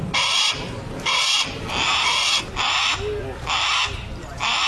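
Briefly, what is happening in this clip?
Hawk calling.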